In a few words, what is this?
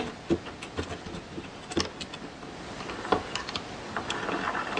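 metal parts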